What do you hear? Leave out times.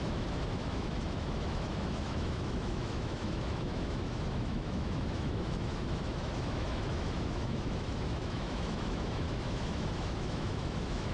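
Steady road noise of a car driving: an even, low rumble of tyres and engine with no changes.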